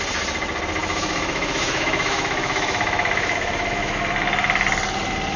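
A motor engine running steadily, with short rustles of a plastic sack every second or so.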